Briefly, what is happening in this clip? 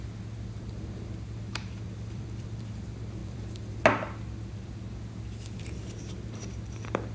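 Sparse small clicks and taps of glass nail polish bottles and their caps being handled.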